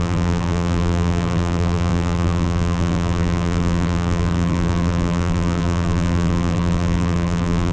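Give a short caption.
Light helicopter in flight heard from inside the cabin: a steady, loud drone of engine and rotor with a strong low hum under a rushing hiss.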